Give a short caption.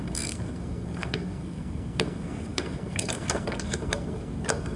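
Hand ratchet with a 9/16 socket clicking in short, irregular runs as it tightens the mounting bolts of a hydraulic gear pump.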